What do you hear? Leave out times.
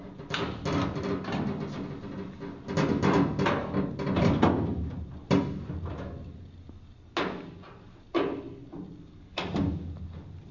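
Irregular metallic knocks and clanks with short ringing tails, from a hand tool working the fasteners of a race car's body side panel and the panel being handled as it comes off.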